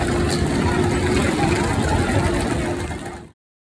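Railway station platform ambience: heavy low rumble with a steady hum, around electric trains standing at the buffer stops. The sound cuts off suddenly near the end.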